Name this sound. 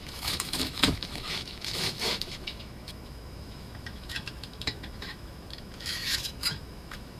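knife cutting food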